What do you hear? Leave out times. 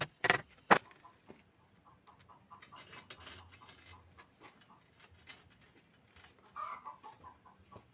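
Firebricks being set down and shifted on a steel forge plate.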